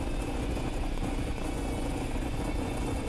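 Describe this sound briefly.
Kawasaki KLR650's single-cylinder engine running at a steady speed, loud and unchanging, over a constant low rumble.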